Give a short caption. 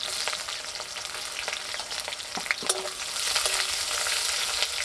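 Chopped onion and garlic frying in hot mustard oil in a kadai (wok), with a steady sizzle while a spatula stirs, scraping and tapping against the pan.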